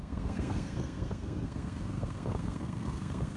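Motorcycle running along a road, heard loud from the pillion seat, with wind buffeting the microphone and a few small knocks scattered through.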